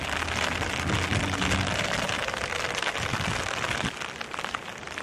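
Steady rain hiss, with a low hum underneath in the first couple of seconds.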